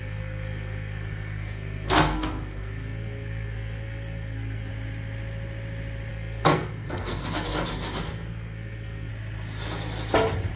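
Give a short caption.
Yanmar B50-2 mini excavator's diesel engine running steadily while the hydraulic boom and bucket are worked.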